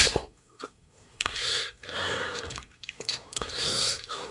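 Plastic parts of a Transformers figure being worked apart by hand as an arm is pulled off the combined robot. There is a sharp click just after the start, then stretches of creaking, scraping plastic.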